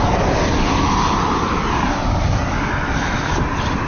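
Wind buffeting the microphone of a moving bicycle rider, over the noise of fast road traffic; one passing vehicle swells about a second in and fades again.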